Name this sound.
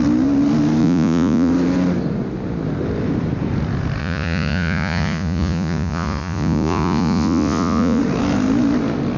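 dirt bike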